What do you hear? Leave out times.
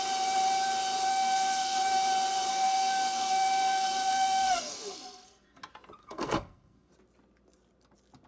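KitchenAid Deluxe Edition tilt-head stand mixer running its flat beater through stiff choux pastry dough, a steady motor whine.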